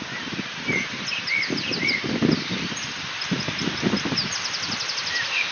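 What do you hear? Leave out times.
Songbirds chirping and twittering, with short calls and a quick trill scattered throughout. Under them run irregular low rumbling thuds.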